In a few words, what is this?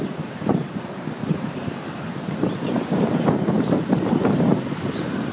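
wind noise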